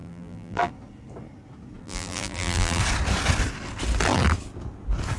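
A single sharp tap about half a second in, then a paper towel rustling as it is pulled and torn from the roll, with the loudest tear a little past the middle and a few smaller rustles near the end.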